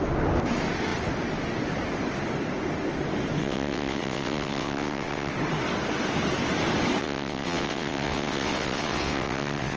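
Loud, steady rushing noise of molten lava pouring into the sea and boiling off steam, with a slight change in the sound about half a second in.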